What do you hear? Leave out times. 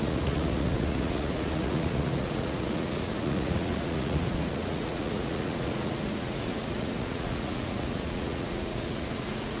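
Steady rain hiss with the low, even hum of an outboard engine idling as a center-console boat moves slowly past.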